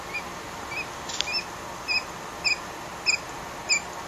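Newly hatched Japanese quail chick peeping: short, high chirps a little under two a second, getting louder after about a second and a half.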